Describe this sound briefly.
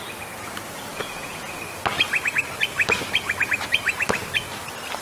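A basketball bouncing on an outdoor asphalt court.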